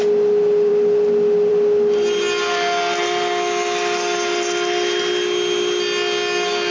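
Router table running with a steady high whine while a bearing-guided bit cuts a finger hole in a wooden pole held in a template jig. A rougher cutting noise joins the whine from about one and a half seconds in.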